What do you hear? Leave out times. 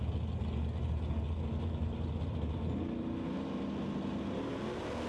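Two outlaw drag-radial race cars' V8 engines running at the starting line with a steady low drone.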